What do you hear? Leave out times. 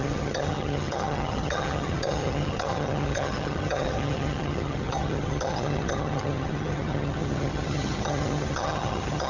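Runs of sharp metal-on-metal taps and knocks on the steel plates of an injection mould being disassembled, some ringing briefly. A steady low hum lies beneath.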